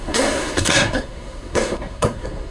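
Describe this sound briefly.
Plastic K'Nex parts clicking and knocking as the coaster and its car are handled.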